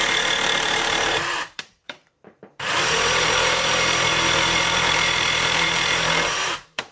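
Bosch jigsaw with an Eclipse T-shank metal blade sawing through 6 mm steel threaded rod, a steady motor hum with the rasp of the blade. It runs for about two seconds, stops with a few clicks, starts again a second later and runs until near the end.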